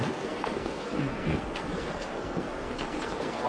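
Steady rush of a fast-flowing river running over rocks.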